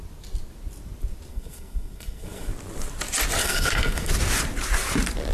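Rustling and handling of a leather stocking on brown craft paper, starting about two seconds in after a quiet stretch, with several sharp clicks and knocks near the end.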